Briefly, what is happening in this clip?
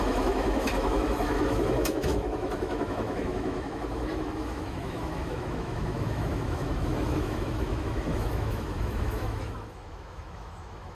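Inside a Tri-Rail commuter train with Hyundai Rotem bi-level coaches: the steady rumble and rattle of the moving train, with scattered sharp clicks and knocks.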